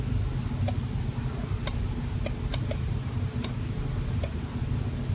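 About eight faint, irregularly spaced clicks of a computer mouse button over a low steady hum.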